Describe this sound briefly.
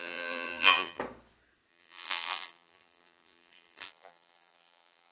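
Broken eggshells crackling and a cardboard egg carton rustling as they are handled.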